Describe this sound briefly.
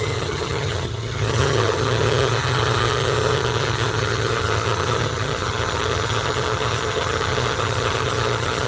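Ford Zetec-E 1.8 16v DOHC inline-four running under the open bonnet.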